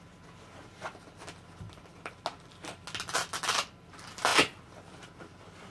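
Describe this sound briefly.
Hands rustling small baby clothes while picking up the pink boots.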